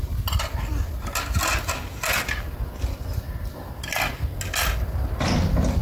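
Scattered light clinks and knocks of kitchenware: a metal kettle set down by a charcoal brazier and plates and glass jars handled on a floor rug, about eight separate strikes with the loudest about five and a half seconds in, over a steady low rumble.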